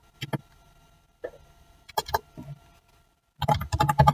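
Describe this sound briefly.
Typing on a computer keyboard: several short bursts of key clicks with pauses between them.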